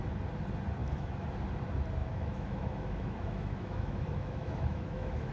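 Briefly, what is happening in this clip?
Electric commuter train running between stations, heard from inside the carriage: a steady low rumble that does not let up.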